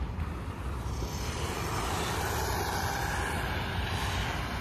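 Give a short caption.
WLtoys 12428 RC truck's brushed electric motor and gears whining as it drives on a 3S battery, the whine swelling and fading as the truck speeds around. A low rumble runs underneath.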